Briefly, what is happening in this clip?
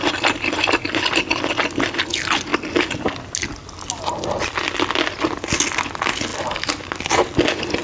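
Close-miked chewing and crunching of a lobster-claw spring roll with lettuce and herbs in rice paper: a dense, continuous run of crisp, wet clicks and crackles.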